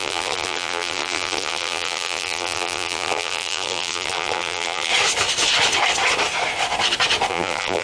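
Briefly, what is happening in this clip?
Shoe brush scrubbed quickly back and forth over a leather shoe upper during polishing.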